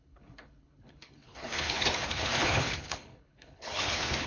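Carriage of a Silver Reed SK840 knitting machine with SRP60N ribber pushed across the needle beds, knitting a row with a rattling swish. It makes two passes with a short pause between, after a few faint clicks at the start.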